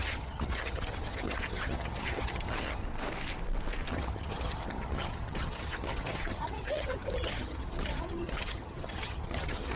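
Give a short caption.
Footsteps of someone walking, a steady run of short scuffing steps, with brief snatches of voices now and then.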